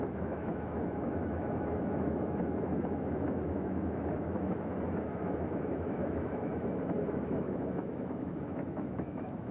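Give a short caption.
Diesel locomotive approaching with its engine running steadily.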